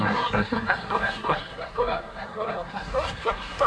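A flock of geese honking: many short calls overlapping, faint and steady in rate.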